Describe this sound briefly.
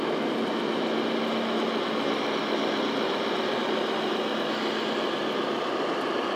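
Steady diesel engine sound from the sound module of a radio-controlled Scania tipper truck model as it drives slowly.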